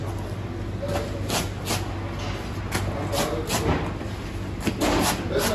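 Bakery work noise: irregular light knocks and taps of bread being handled and brushed, over a steady low hum.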